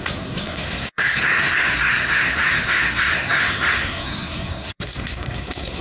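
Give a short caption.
Freshly caught pond fish flapping and slapping on bare dirt as they are shaken out of a wet cast net, heard as many short taps and rustles.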